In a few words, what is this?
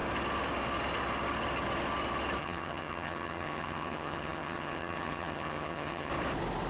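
drilling rig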